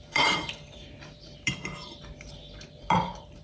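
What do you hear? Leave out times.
Cutlery clinking and tapping on a plate while eating, about eight sharp clinks at irregular intervals.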